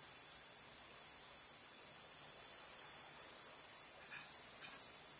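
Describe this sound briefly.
Steady, high-pitched chorus of insects, many even trilling tones running together without a break.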